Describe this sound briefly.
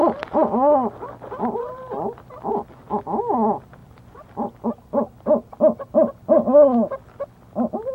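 Barred owls calling in a rapid series of short hoots and arching, rising-and-falling cries, exchanged at the nest box during a prey delivery.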